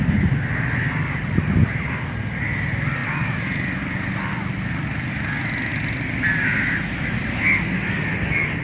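Birds calling now and then, over a steady low rumble.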